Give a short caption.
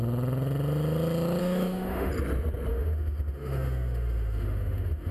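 Volkswagen Golf V R32's 3.2-litre VR6 engine heard at its twin centre tailpipes while driving: the revs climb several times, each climb ending in a sharp drop in pitch at an upshift.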